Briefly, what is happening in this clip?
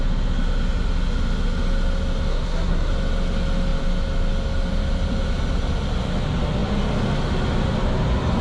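Vehicle engine running steadily: a low rumble with a constant mid-pitched hum over it that fades and returns.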